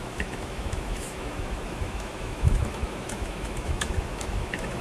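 Computer keyboard keys pressed a few times, separate light clicks spread out with pauses between them, as Blender shortcuts such as Tab are typed.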